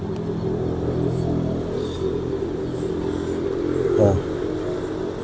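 A motor running steadily, an even low hum made of several steady tones.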